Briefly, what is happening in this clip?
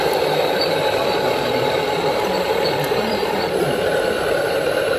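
Radio-controlled model truck running, its motor whining and shifting in pitch.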